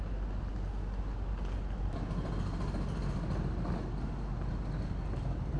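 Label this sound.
street traffic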